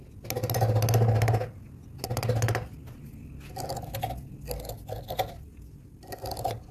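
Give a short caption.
Hand carving gouge cutting into a turned wooden ball.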